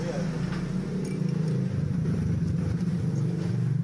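An engine running steadily, a continuous low drone, with faint voices underneath.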